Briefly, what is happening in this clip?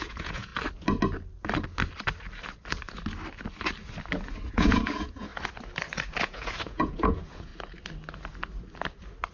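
Cats eating dry kibble: irregular crunching and small clicks of chewing, with pieces knocking on a plastic tray and an occasional dull knock.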